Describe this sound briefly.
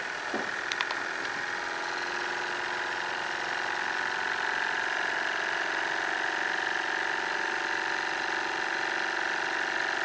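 Model hot-air Stirling engine running.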